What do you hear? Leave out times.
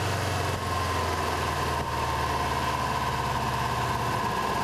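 Turbocharged 2.5 L Subaru flat-four in a 2002 WRX running while driving, heard close up from inside the engine bay.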